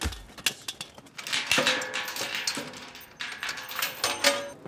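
Scuffle over a bicycle: a deep thump about a quarter second in, then a run of knocks, metallic rattling and clattering as the bike is grabbed and wrenched, with short ringing metal tones in the thick of it.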